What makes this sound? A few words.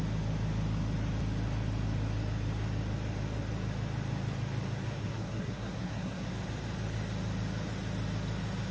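car engine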